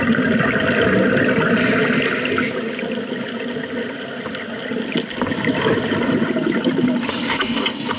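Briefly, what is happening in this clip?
Scuba diver breathing through a regulator underwater.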